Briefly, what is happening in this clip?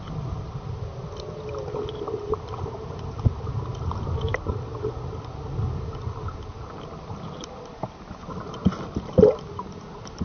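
Underwater sound picked up by a submerged camera.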